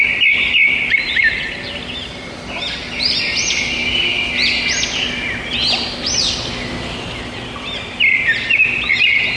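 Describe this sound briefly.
Small birds chirping and twittering in bursts of quick, high calls.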